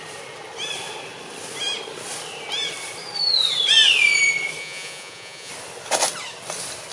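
High-pitched animal calls: short arched chirps about once a second, and one long whistle falling steadily in pitch a little after the middle, the loudest sound. A brief sharp click comes near the end.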